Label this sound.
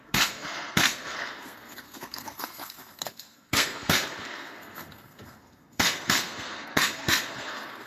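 gunshot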